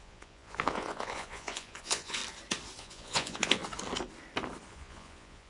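A folded paper lyrics sheet being unfolded by hand: faint paper crinkling and crackling, starting about half a second in and dying away near the end.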